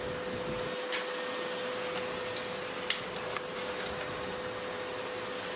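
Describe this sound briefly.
A few knocks and clicks as plastic printer panels are handled and fitted.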